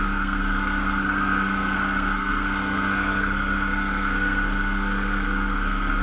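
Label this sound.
paramotor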